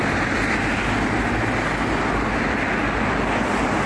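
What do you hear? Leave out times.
Steady noise of heavy road traffic from a busy multi-lane highway, dense and unbroken, with no single vehicle standing out.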